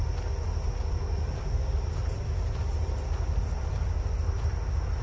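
Insects trilling steadily at a high, unchanging pitch, with a low rumble underneath.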